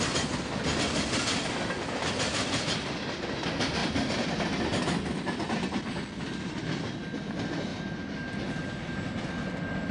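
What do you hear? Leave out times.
Freight train of covered hopper cars rolling past close by.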